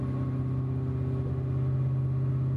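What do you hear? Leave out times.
Semi truck's CAT 3408 V8 diesel running steadily under way, a loud, even drone.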